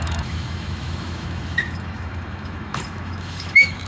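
Steady low outdoor rumble with a few faint clicks, then a short, sharp clink with a brief ring near the end as a BMX bike is hopped off the concrete.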